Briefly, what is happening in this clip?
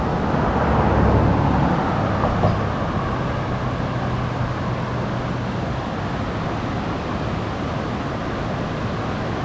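Steady rushing of the Kymi river's rapids.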